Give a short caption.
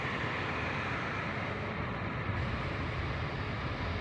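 Airbus A220-300's Pratt & Whitney PW1500G geared turbofans running as the airliner taxis: a steady jet hiss and whine.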